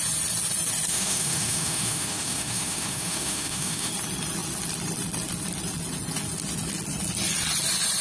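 Hot oil on a tawa sizzling as potato tikkis coated in wet cornflour batter shallow-fry. The hiss is loudest at the start, eases off, then swells again about seven and a half seconds in as another wet tikki is laid in the oil.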